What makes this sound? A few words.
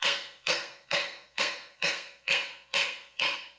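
hammer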